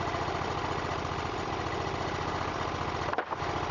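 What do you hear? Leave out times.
The portable bandsaw mill's gasoline engine idling steadily while no cut is being made.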